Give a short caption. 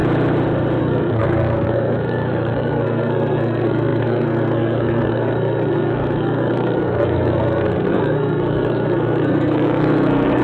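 Motorcycle engine running under way on a circuit.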